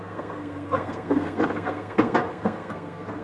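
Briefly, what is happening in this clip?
Backhoe loader's diesel engine running steadily while its backhoe arm works among boulders, with repeated irregular knocks and clatter as the bucket strikes and shifts stones.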